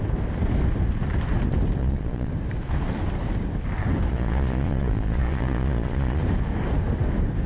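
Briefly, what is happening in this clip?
Wind buffeting the microphone of a bike-mounted action camera on a fast mountain-bike descent, mixed with the rumble of tyres on a gravel trail. Frequent short clicks and knocks from stones and bumps run through it.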